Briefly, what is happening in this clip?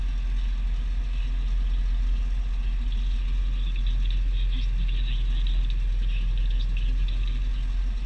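Deutz DX 4.70 tractor's air-cooled six-cylinder diesel running steadily while driving, with a deep drone heard inside the cab and the cab rattling and hissing above it.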